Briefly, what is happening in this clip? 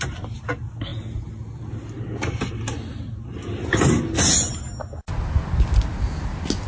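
Metal tools and press adapters clinking and clanking as they are handled and rummaged through at a tool cart, with drawer and door knocks.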